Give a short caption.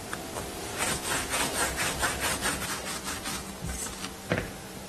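Hands rolling a rope of bagel dough back and forth on a countertop.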